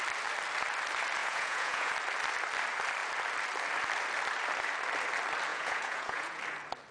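Audience applauding, a dense steady clapping that fades away about a second before the end.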